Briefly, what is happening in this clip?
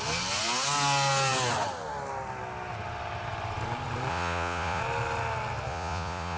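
Arctic Cat Crossfire 600 snowmobile's two-stroke engine revving up and down over and over.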